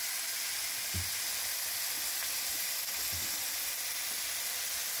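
Raw pork strips sizzling in a hot frying pan: a steady, even sizzle with a couple of faint low bumps.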